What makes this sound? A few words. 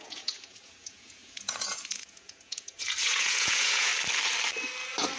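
frying food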